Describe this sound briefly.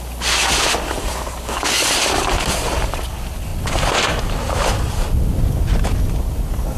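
Footsteps on dry dirt.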